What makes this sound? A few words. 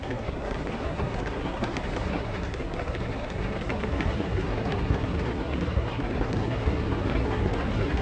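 army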